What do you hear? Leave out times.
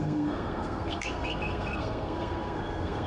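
Small birds chirping in short high, upward-flicking notes.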